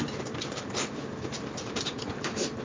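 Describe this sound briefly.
Close-up eating sounds: crisp lettuce leaves crunching and crackling with wet chewing, a steady run of short crackles.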